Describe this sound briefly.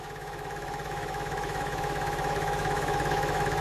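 Film projector running.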